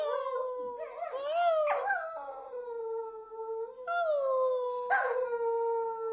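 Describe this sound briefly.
A whippet howling: several long, drawn-out howls, each sliding slowly down in pitch, with short breaks between them.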